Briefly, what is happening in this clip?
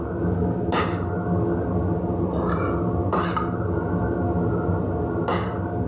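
Steel spoon stirring and scraping millet vermicelli in a non-stick pan, with half a dozen sharp clinks of the spoon against the pan over a steady hum.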